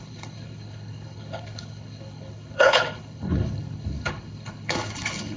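Canned ackee being emptied from a tin into a stainless steel pot of hot water. About three seconds in come two sharp metal clanks close together, the loudest sounds, with a dull knock after them. A short splash of the ackee and its liquid pouring in follows about five seconds in, over a low steady hum.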